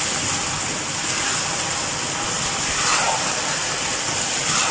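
Low steady sizzle of basmati rice pulao in a nonstick wok as its last water cooks off, with soft stirring from a silicone spatula.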